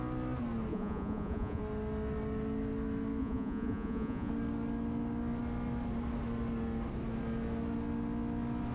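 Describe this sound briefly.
Honda Civic race car's 1.6-litre four-cylinder engine at hard throttle, heard from inside the stripped cabin.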